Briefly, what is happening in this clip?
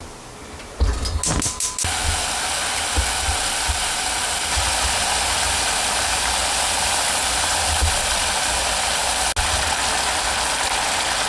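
Sugar-and-water syrup for a mirror glaze boiling in a pot.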